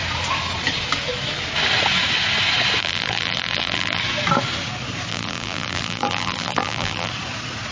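Slab of skin-on pork deep-frying in oil in a pot, with a steady sizzle that grows louder about one and a half seconds in. A sharp click comes about halfway through, after which the sizzle is quieter, with a few light clicks near the end.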